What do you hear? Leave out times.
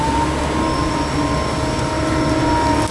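Cat 308D mini excavator working: the diesel engine runs steadily under a whine from the hydraulics that wavers slightly in pitch. Sharp knocks and cracks come at irregular intervals, several times over.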